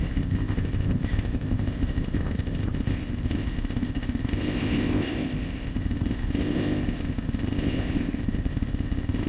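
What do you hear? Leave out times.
Single-cylinder four-stroke dirt bike engine running under load on an off-road ride.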